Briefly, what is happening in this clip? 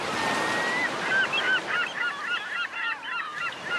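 Surf washing in, swelling and fading in slow waves.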